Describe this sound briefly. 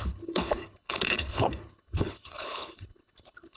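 Kitchen knife cutting and scooping through packed kinetic sand: soft crumbling and dull thuds as cut cubes of sand break off and drop onto the board, with sharp clicks where the blade knocks the board. It is picked up close by a microphone lying on the board.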